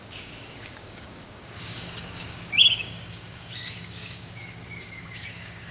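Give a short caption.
Tropical forest insects buzzing in steady high trills, with birds calling over them.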